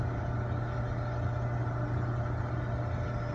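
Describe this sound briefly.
Car driving along a road, with steady engine and tyre noise heard from inside the cabin and a constant low hum underneath.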